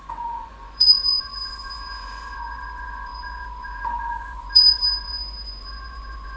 lippstadt, light promenade, installation the mediator
the installation is part of the project light promenade lippstadt curated by dirk raulf
further informations can be found at:
sound installations in public spaces
17 October 2009, 14:18